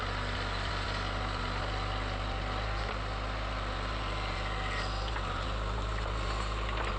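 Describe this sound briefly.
Backhoe loader's diesel engine running steadily under digging load as the rear bucket excavates soil around concrete piles.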